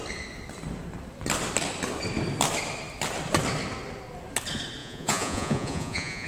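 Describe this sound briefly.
Badminton rally: rackets striking the shuttlecock again and again, with shoes squeaking and thudding on the wooden court floor. The hits echo in a large hall.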